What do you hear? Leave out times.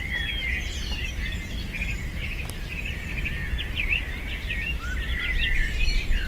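Many small birds chirping and twittering without a break, over a low background rumble that swells a few times.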